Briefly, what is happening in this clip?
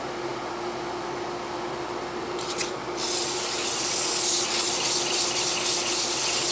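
Wood lathe spinning a sugar maple bowl while a gouge cuts the inside, a steady hiss of shaving over the lathe's hum.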